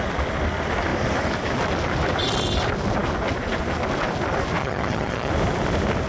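Wind rushing over the microphone of a motorcycle riding at speed, mixed with engine and road noise. A brief high-pitched sound cuts in about two seconds in.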